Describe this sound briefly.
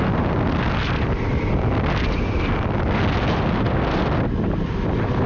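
Wind rushing and buffeting over the microphone of a moving motorcycle.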